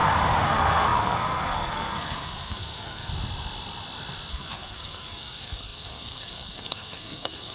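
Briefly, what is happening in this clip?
A horse trotting on grass.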